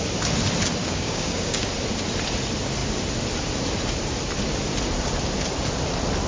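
Steady rushing noise, even and unbroken, with a few faint clicks from footsteps on ice and snow near the start and again near the end.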